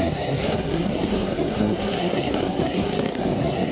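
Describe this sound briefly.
Go-kart engine heard from onboard, running hard around the track, its revs rising and falling through the corners.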